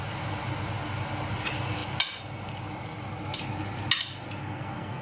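Diced chicken frying in a stainless steel pot while a metal spoon stirs, scraping and knocking against the pot, with two sharp clinks about two and four seconds in, over a steady low hum.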